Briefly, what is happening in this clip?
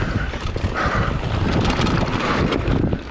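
Mountain bike rolling fast down a dirt singletrack: wind rushing over the camera microphone, with tyre noise and constant clattering of the bike over bumps and roots.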